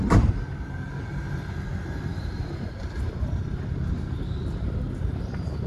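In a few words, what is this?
car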